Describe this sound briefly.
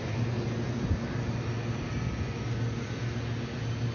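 Steady low hum and rumble of a city's background noise.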